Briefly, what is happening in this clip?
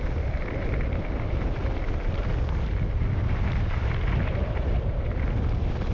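Wind buffeting a camera microphone on a fast downhill ski run: a loud, steady, deep rumble that does not let up.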